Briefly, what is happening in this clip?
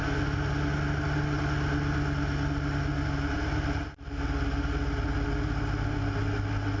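Rotec R3600 nine-cylinder radial engine of a Hatz biplane running in flight, heard with loud rushing air over the wing-mounted camera.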